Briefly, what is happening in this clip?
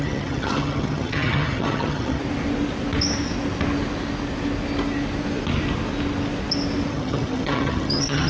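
A basketball bouncing irregularly on a hardwood gym floor.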